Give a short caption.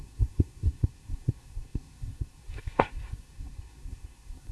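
Fast, very irregular human heartbeat heard through a stethoscope, raised by a large dose of caffeine and straining.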